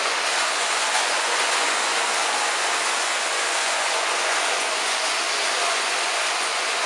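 Lionel Standard Gauge #392E toy steam locomotive running around a loop of three-rail track pulling passenger cars: a steady rushing whir of the electric motor and wheels on the rails, with no whistle.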